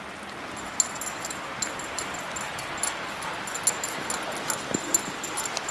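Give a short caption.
Siberian husky running through snow.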